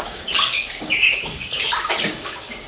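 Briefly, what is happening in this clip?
A flock of ducklings peeping constantly, many high chirps overlapping. A few short splashes of water.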